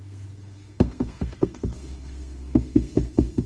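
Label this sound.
water dispenser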